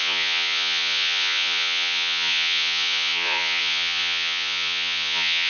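Chicken masala sizzling steadily in hot ghee in a large aluminium pot as it is spooned in: a loud, even hiss.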